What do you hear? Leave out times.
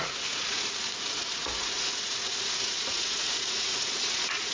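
Chopped onion and garlic puree sizzling in hot oil in a nonstick frying pan, with the scrapes and taps of a silicone spatula stirring them.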